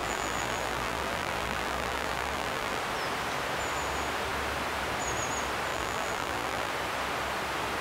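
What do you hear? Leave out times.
Steady, even woodland hiss of rustling leaves.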